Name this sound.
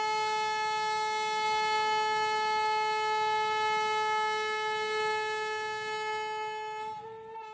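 train horn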